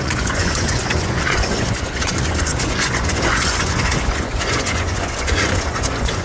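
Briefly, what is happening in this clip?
Wind buffeting the microphone over choppy sea water against a small boat, a steady low rumble with a few short knocks and rattles scattered through it.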